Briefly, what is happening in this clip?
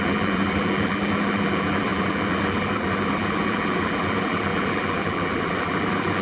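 Jet Provost Mk5's Viper turbojet and the airflow heard from inside the cockpit in aerobatic flight: a loud, steady roar with a low hum and high whines that drift slowly in pitch.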